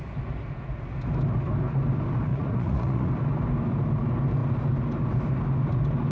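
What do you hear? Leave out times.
Road and engine noise heard inside a Honda Civic's cabin while cruising on a highway at about 50 mph, a steady low rumble.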